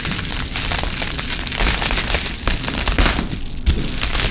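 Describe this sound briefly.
Close crinkling and crackling as sheets of dried paint skin and bubble wrap are handled and peeled apart, running on with a few short breaks.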